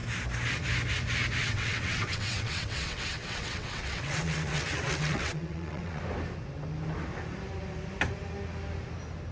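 Hand sanding with a 220-grit sanding block over dried shellac-based primer on wooden furniture, lightly knocking down imperfections before painting: quick back-and-forth rasping strokes, several a second. About five and a half seconds in, the sound drops to a fainter, less regular rubbing, with a single click near the end.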